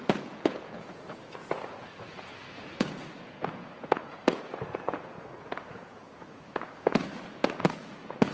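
Fireworks display: aerial shells going off in a rapid, irregular series of sharp bangs, often several a second, with a loud cluster near the end.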